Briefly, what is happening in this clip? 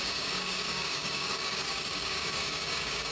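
Countertop electric blender running steadily, its jar packed full with fruit, milk and oats being blended into a smoothie.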